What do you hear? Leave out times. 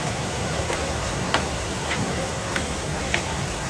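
An engine running steadily.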